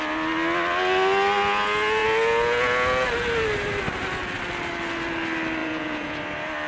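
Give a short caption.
Kawasaki ZXR400 race bike's inline four-cylinder engine at high revs, heard from onboard: the pitch climbs under acceleration and drops sharply when the throttle is shut, several times, over a steady rush of wind.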